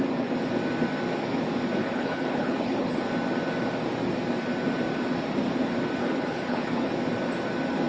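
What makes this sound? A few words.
piezo actuator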